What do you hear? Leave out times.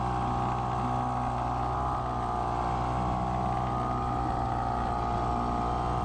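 Johnson outboard motor on an inflatable dinghy running steadily at cruising speed.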